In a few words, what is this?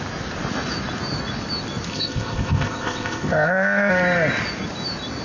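sheep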